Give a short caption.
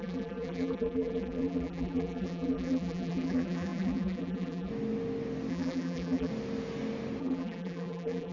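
Detroit Diesel DD15 inline-six diesel engine running steadily on a test stand with an even hum.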